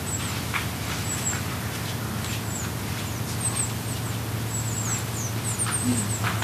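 Outdoor ambience of small songbirds giving many short, high, thin calls, several sliding down in pitch, scattered through the whole stretch over a steady low hum.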